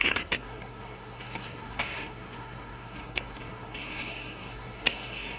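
A quick run of small mechanical clicks, then a few single clicks and light rubbing, over a steady low hum.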